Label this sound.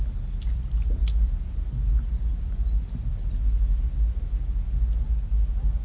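kayak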